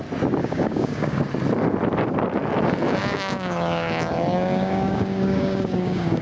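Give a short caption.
Volkswagen Gol rally car engines driven hard on a gravel stage, revving up and dropping back several times as the cars brake, shift and accelerate past. Gravel spray is heard under the engines, and there are a few sharp knocks.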